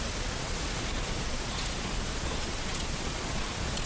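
Steady hiss of background noise from the recording's microphone, with nothing else distinct.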